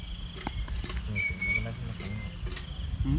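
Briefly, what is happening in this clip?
Night insects, crickets, chirping in short repeated calls over a low background hum.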